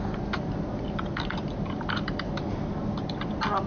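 A series of irregular light clicks, about a dozen, scattered over a steady low background hum.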